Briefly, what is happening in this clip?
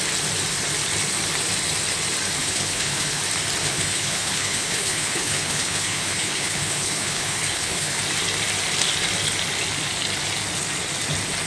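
Sliced onions sizzling steadily in hot oil in a nonstick frying pan.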